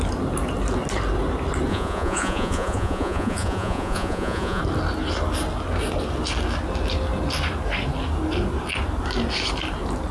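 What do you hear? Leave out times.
Close-miked chewing and mouth smacks of a person eating steamed prawns and scallops, with many small sharp clicks scattered throughout and a steady low hum underneath.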